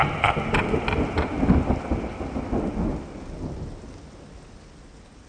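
Thunderstorm ambience of rumbling thunder and rain, fading away to near silence over about five seconds. A high pulsing call, about three pulses a second, runs over it and stops about a second in.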